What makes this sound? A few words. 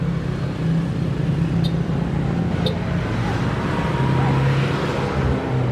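engine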